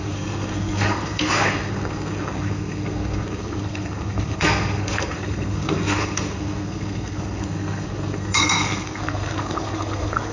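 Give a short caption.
A metal utensil stirring a thick pork-blood stew (dinuguan) in a nonstick frying pan, with irregular short clicks and scrapes against the pan over a steady low hum.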